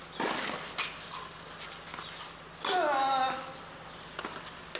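Tennis ball struck by rackets during a rally, a few sharp pops. About two and a half seconds in comes the hardest hit, followed straight away by a player's cry that falls in pitch. A few light taps of the ball come near the end.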